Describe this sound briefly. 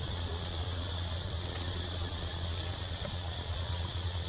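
A steady high-pitched insect chorus of crickets or cicadas, with a low steady hum underneath.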